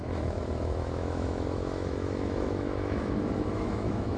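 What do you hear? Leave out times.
Motorcycle engine running under way, its pitch climbing as it accelerates.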